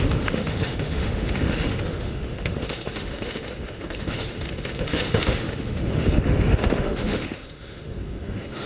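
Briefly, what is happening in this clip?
Downhill mountain bike (2010 Cove Shocker) ridden fast: tyres rumbling and the bike rattling over gravel and rock, with scattered sharp knocks from rock hits and wind on the microphone.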